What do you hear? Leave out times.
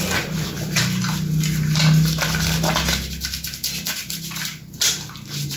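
Soapy, lathered hands rubbing and squelching together in an uneven run of short wet smacks and rustles.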